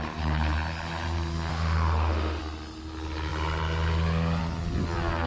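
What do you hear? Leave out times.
Blade Fusion 550 electric RC helicopter in flight: a steady rotor drone runs throughout, with a whine that sweeps up and down in pitch and swells louder each time the helicopter passes close, several times over.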